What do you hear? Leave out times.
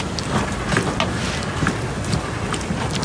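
Utensil stirring cabbage and meat in a disposable aluminium foil pan, scraping and knocking against the thin foil in scattered sharp clicks.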